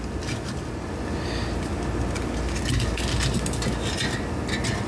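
Silicone-tipped tongs knocking and scraping against a nonstick air fryer basket as pork chops are turned over: a few scattered clicks, most around three seconds in and again around four seconds, over a steady low hum.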